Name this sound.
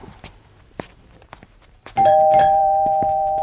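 doorbell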